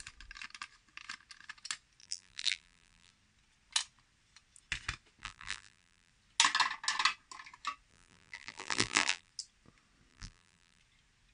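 Small hard plastic clicks, taps and clatters from handling a diecast model car's plastic display case: a small screwdriver working the case's base, then two louder clattering bursts, about six and a half and eight and a half seconds in, as the parts are moved and the car is taken out.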